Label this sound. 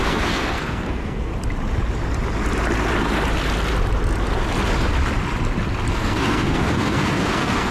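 waves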